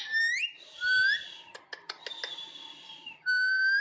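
Rose-ringed parakeet whistling: a falling-then-rising sweep, short rising notes and held high notes, with a few sharp clicks in the middle.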